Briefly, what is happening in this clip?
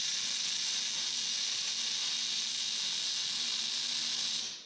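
MIG welding arc on category 3 tractor hitch hooks.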